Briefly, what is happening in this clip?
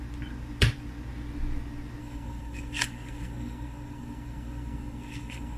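Spoons clicking and knocking a few times against a stainless steel mixing bowl and muffin tin as batter is scooped and scraped into paper liners.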